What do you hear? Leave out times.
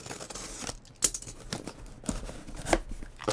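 A cardboard card box being opened and handled and a gold foil-wrapped card pack taken out, with irregular crinkling of foil and scraping and tapping of cardboard.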